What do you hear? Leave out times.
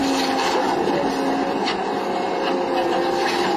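Hydraulic stump-removal attachment on an excavator grinding into a tree stump.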